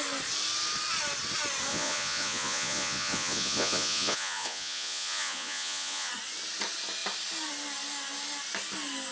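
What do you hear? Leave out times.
Angle grinder with a sanding disc running against wooden pieces.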